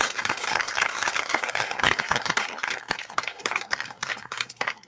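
A crowd applauding: many hands clapping together, thinning to scattered claps near the end.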